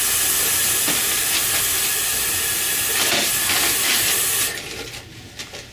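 Tap water running steadily into a sink, with a brief loud rustle of paper towel as hands are dried. About three-quarters of the way through, the faucet is shut off and the hiss of water stops suddenly.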